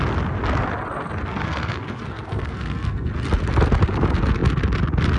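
Wind buffeting the microphone in gusts: a rushing noise with a deep rumble, swelling again from about three and a half seconds in.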